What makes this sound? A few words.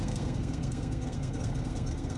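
engine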